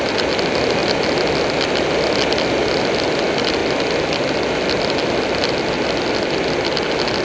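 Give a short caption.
Steady wind rush on the microphone of a Buell 1125R riding at road speed, mixed with the constant drone of its V-twin engine.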